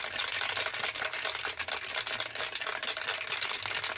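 Ice rattling inside a metal cocktail shaker shaken hard by hand, a dense, fast clatter of clicks, to chill the drink until the shaker is ice cold.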